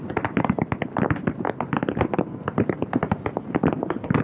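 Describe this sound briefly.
Aerial fireworks shells bursting in a rapid, continuous barrage of booms and cracks, heard from about two miles away: the grand finale of the show.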